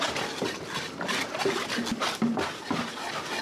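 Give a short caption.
Scraping the bristles off a scalded pig carcass in a wooden tub.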